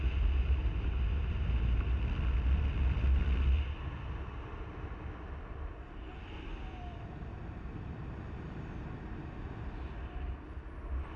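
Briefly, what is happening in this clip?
Rushing airflow and wind buffeting on the microphone of a paraglider in flight, a steady rumble and hiss.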